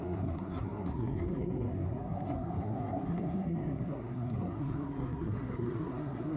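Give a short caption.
Trams running on their rails.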